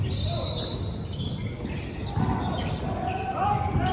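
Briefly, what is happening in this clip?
Basketball bouncing on a hardwood gym floor.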